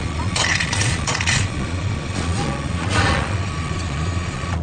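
Coins clinking into the coin slot of a meal-ticket vending machine: a few sharp metallic clinks with a brief ring about half a second to one and a half seconds in, then a fainter rattle around three seconds.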